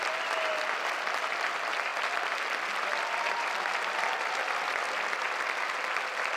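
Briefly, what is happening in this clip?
Concert-hall audience applauding steadily, a dense patter of clapping.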